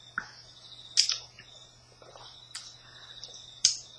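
People sipping and swallowing soda from shot glasses, with a few short, sharp mouth or glass clicks. The loudest clicks come a little over a second in and near the end.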